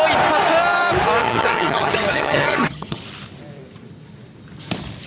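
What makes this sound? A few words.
shouting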